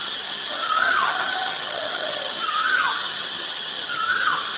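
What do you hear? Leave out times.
Asian barred owlet calling.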